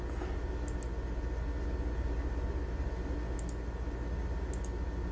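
Steady low electrical hum with a faint high whine and hiss: the background noise of the recording. Faint sharp double clicks come three times.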